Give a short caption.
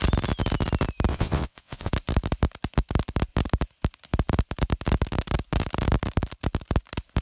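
Dominator 'Breathless' ground fountain firework spraying sparks with a steady hiss and scattered crackles.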